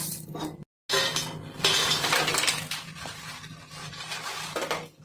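Dry-roasted whole red chillies being tipped from a steel kadhai onto a steel plate: a crisp rustle of the dried chillies sliding out, with clinks and scrapes of steel on steel, fading out near the end.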